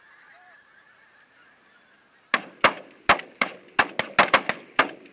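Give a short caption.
A large flock of geese honking continuously overhead.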